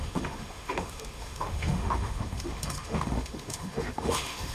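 River water lapping against the hull of a small fishing boat, with wind rumbling on the microphone and a few light, scattered clicks.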